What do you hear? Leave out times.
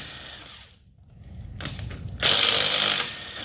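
Harbor Freight Earthquake 3/8-inch impact wrench with a 22 mm socket hammering on van lug nuts torqued to 140 foot-pounds, one nut after another.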